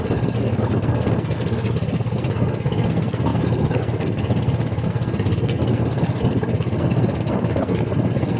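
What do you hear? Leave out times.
Motorized outrigger boat (bangka) engine running at a steady, unchanging speed under way, heard loud from on board.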